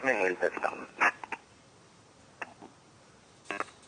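A short stretch of speech in the first second and a half, then a few brief blips later on.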